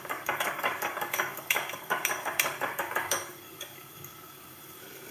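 A metal fork beating eggs in a small glass bowl, clinking quickly and regularly against the glass. The beating stops about two-thirds of the way through, leaving a faint steady hiss.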